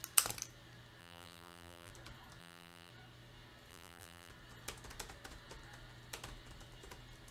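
Computer keyboard being typed on. A quick cluster of keystrokes comes about half a second in, then scattered taps and two more short runs of keys in the second half, over a low steady hum.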